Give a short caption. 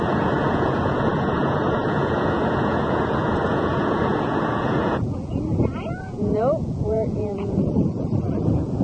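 Steady road, engine and wind noise inside the cab of a motorhome driving along a highway.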